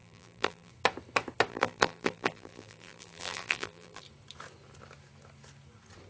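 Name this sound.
ink pad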